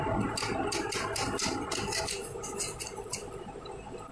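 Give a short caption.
Kitchen knife slicing the green skin off watermelon rind.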